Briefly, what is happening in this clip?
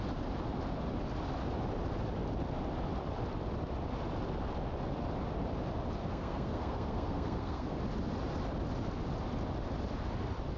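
Steady rush of wind on the microphone over the road noise of a moving car, unbroken throughout.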